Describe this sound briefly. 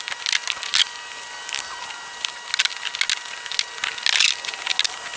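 Split firewood logs clacking against each other as they are pulled off a woodpile and dropped into a plastic sled.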